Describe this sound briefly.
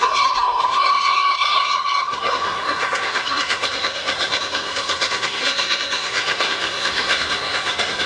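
LNER A3 Pacific Flying Scotsman, a three-cylinder steam locomotive, approaching with its train, its exhaust beats and running noise growing louder as it nears.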